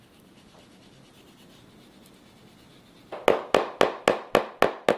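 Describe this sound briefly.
Steel shoemaker's hammer striking a leather shoe sole to hammer it down.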